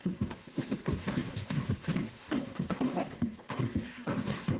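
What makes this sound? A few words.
horse hooves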